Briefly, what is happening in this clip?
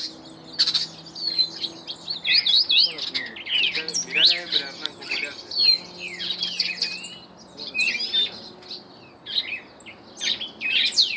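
Caged songbirds chirping and warbling.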